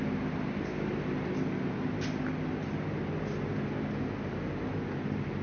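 A steady mechanical hum with a constant low drone, and light footsteps ticking about every two-thirds of a second while walking.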